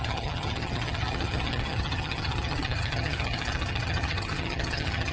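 Diesel tractor engine running steadily under the rider, with an even, rapid low pulse.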